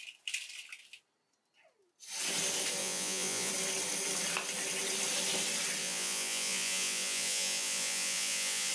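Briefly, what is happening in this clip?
Kitchen tap water running into a steel sink over live snails in a stainless colander, with a few sharp clicks and knocks of shells as hands rub them. After a short break and some brief scraping sounds, the tap runs louder and steadily into a plastic bowl of snails.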